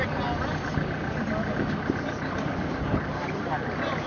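Many voices chattering over a steady low machinery hum on a ship's deck.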